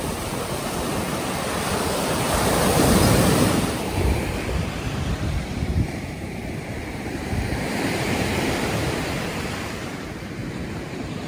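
Black Sea surf breaking and washing up a sandy beach, with the loudest wave crashing about two and a half seconds in. Wind buffets the microphone with low rumbles.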